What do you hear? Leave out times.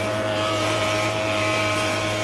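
Spindle moulder and dust extractor running with a steady hum, while irregular rushing bursts come and go as the spindle cutter works a skirting board.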